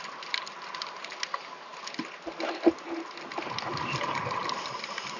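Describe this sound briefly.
Scuba regulator breathing heard underwater.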